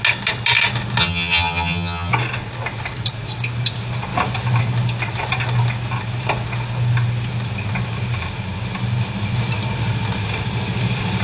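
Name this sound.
car engine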